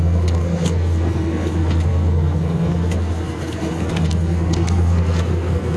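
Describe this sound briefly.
Motorboat engine running steadily, a low even drone, with a few light clicks over it.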